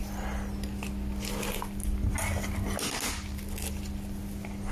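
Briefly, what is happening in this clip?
Repeated short scrapes, clicks and peeling sounds of small hand tools working on the parts of a Huawei P8 Lite 2017 smartphone during a screen replacement.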